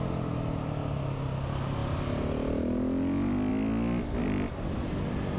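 KTM 690 SMC R's single-cylinder engine pulling under throttle: steady at first, then the revs climb for about two seconds, dip sharply just after the middle, and the engine runs on steadily.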